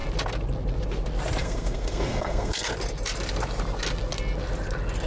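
A handbag's metal chain strap jingles and the bag rustles as it is rummaged through, with a few sharp clinks about halfway through, over the steady low rumble inside a car.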